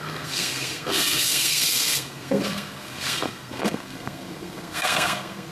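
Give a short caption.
Kitchen handling sounds of metal cookware: scattered scrapes and light clinks as a thin crepe is lifted from a hot pan onto an aluminium plate, with a couple of longer rubbing sounds as the pan is wiped and the crepe is smoothed on the plate.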